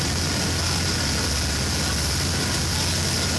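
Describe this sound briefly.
Boat running at speed: a loud, steady engine drone under the rush of the churning wake, unchanging throughout.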